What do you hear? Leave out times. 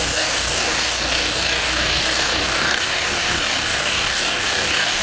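A tractor engine idling steadily, with a low, even hum.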